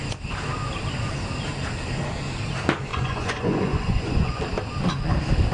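Steady outdoor background hiss, with a few light clicks.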